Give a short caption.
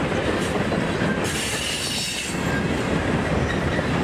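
Freight train cars, tank cars and boxcars, rolling past close by with a steady, loud clatter of steel wheels on rail.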